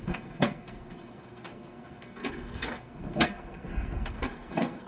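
Electromechanical traffic signal controller's hinged metal mechanism panel being worked loose and swung open out of its metal cabinet, giving a series of irregular knocks and clicks.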